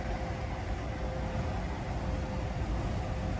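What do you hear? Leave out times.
Steady in-cab noise of a 2012 Peterbilt semi truck cruising at highway speed: the low drone of its Paccar diesel engine mixed with road and wind noise, with a thin steady whine over it.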